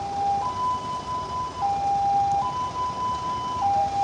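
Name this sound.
ambulance siren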